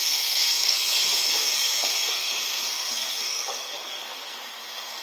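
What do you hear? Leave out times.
Loaded container flatcars of a freight train rolling past on steel wheels: a steady high-pitched hiss of wheels on rail, with faint knocks of wheels over rail joints.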